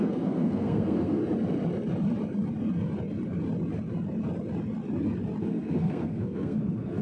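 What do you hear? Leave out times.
Cabin noise of a jet airliner touching down and rolling out.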